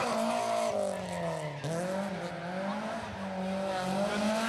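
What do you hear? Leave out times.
Rally car engine driven hard through a corner, its revs dipping and climbing several times as the driver lifts off and accelerates, with tyres squealing on the tarmac.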